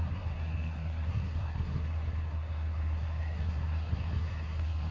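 Engine of a vintage ex-military truck running steadily as the truck drives slowly over grass, a constant low rumble.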